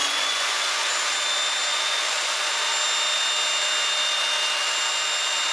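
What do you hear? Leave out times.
Evolution RAGE5S table saw running with a noisy motor whine as its blade rips through wood.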